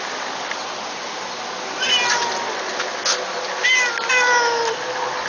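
Cats yowling at each other in a face-off: long, drawn-out low threat yowls that begin about one and a half seconds in, come in three bouts and grow longer, the last held for about two seconds.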